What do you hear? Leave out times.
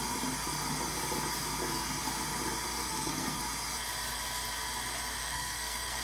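Bathroom sink tap running in a steady stream while a beard is washed.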